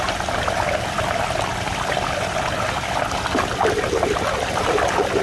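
Water swirling down a deep whirlpool vortex: a steady rushing with gurgles and splashes, which grow busier from about three seconds in.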